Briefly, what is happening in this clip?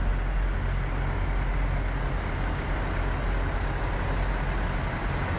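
Diesel semi-truck engine idling with a steady, deep, even rumble, and a few short sharp clicks or hisses over it.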